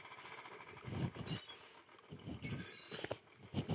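Motorcycle brakes squealing three times in short, high-pitched bursts, the middle one the longest, each over a low rumble from the bike on the rough track. The rider puts the noise down to the brake pads.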